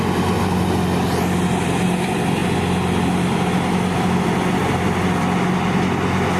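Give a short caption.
Fiat 640 diesel tractor running steadily under load, driving a wheat thresher as bundles of wheat are fed into it; engine and threshing drum make one constant, even machine noise.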